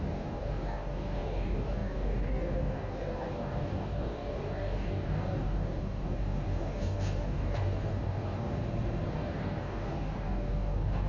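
Steady low rumbling background noise, with two faint clicks about seven seconds in.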